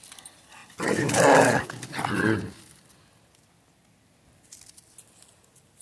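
A Central Asian shepherd dog growling, starting about half a second in and lasting nearly one and a half seconds in two parts.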